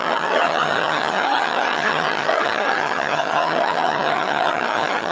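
Indistinct background chatter of many voices, a steady murmur with no single speaker standing out.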